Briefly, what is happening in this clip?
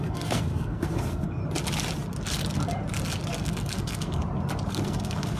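Supermarket background noise.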